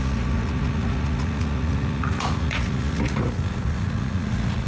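Steady low hum of a running Quick 850A hot-air rework station's air pump, with a few light clicks and knocks from a circuit board being handled in its holder about two and a half and three seconds in.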